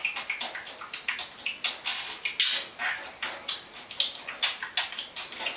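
Budgerigar chattering: a rapid, uneven run of scratchy clicks and raspy bursts, several a second.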